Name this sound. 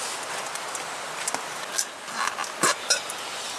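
cookware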